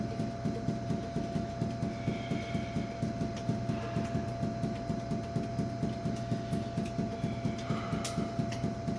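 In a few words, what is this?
bouncing balls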